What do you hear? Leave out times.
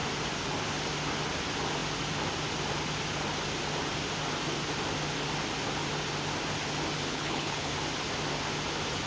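Steady, even mechanical noise of circular sock-knitting machines running, with a low steady hum underneath and no change throughout.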